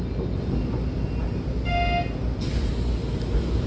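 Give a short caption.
Hanshin train rumbling as it slows to a stop in the station, with faint high brake squeals near the halt.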